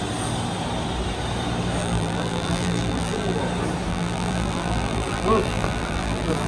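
Steady low mechanical hum filling a large roofed ballpark, with faint voices of people talking in the background, a little more prominent near the end.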